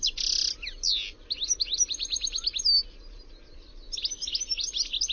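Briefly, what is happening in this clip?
European goldfinch singing.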